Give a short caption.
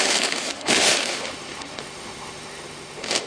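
Clear plastic bag stuffed with crumpled wrapping paper crinkling in four short bursts.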